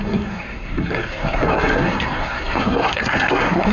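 Seawater splashing and sloshing at a boat's side as a bait on a line is dipped and drawn through the surface, with a cluster of small splashes in the second half.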